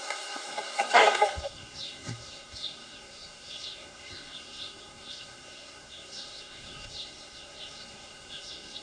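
Small birds chirping in quick, high notes, after a short loud call about a second in.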